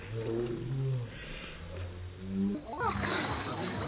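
A deep, low-pitched growling sound, several drawn-out roar-like calls in a row, with a narrower sound than the rest of the track. About three seconds in it gives way to children's voices and pool splashing.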